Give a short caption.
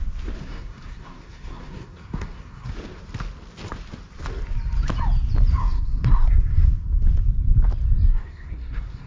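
A hiker's footsteps on a mountain ridge trail: a steady run of sharp steps.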